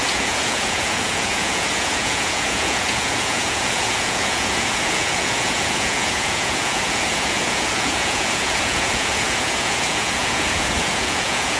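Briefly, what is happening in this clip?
Steady rain falling on trees and foliage, an even hiss with no breaks.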